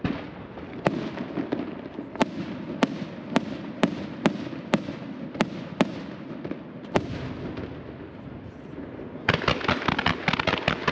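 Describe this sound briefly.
Aerial fireworks display: repeated sharp shell bursts going off throughout.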